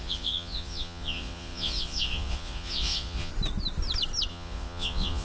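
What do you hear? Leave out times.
Baby chicks peeping.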